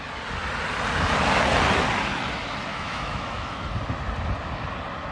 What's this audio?
Soundscapes > Urban
Car passing Recording 41
Road, vehicle, Cars